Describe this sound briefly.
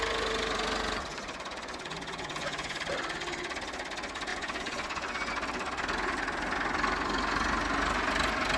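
IMT 577 DV tractor's diesel engine running steadily under load while pulling a three-shank subsoiler through the ground.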